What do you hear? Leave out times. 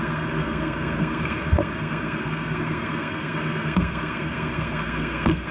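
Steady low mechanical hum, with three sharp knocks; the last is the loudest.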